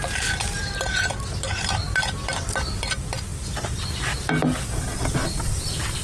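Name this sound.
cooking pot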